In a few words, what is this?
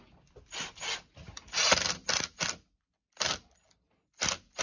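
cordless drill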